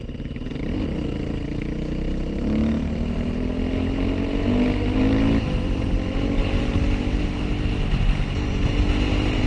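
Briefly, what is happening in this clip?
Dirt bike engine heard from the rider's own helmet camera.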